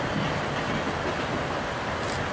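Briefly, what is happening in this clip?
Passenger cars of a train rolling steadily past, with a continuous rumble and irregular clicks and knocks from the wheels on the rails.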